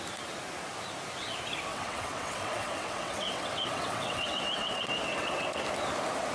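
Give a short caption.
Birds chirping over faint outdoor ambience.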